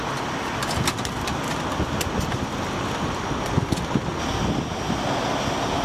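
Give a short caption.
Outdoor roadside noise: wind buffeting the microphone over a low rumble of vehicles and traffic.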